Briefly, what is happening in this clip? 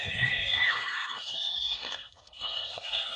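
Several young cats meowing over one another in long, high-pitched calls that rise and fall, begging for food.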